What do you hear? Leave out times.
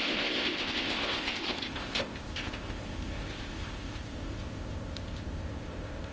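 Several loud bursts of a rattling power tool, pulsing fast and evenly, fitting an impact wrench on the wheel's lug nuts.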